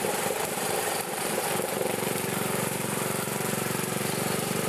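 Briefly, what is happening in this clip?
Riding lawn mower engines running as the mowers drive through a mud hole full of water.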